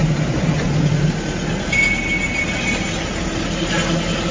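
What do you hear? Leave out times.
Motor vehicle driving along a wet road: a steady engine drone over even tyre and road noise.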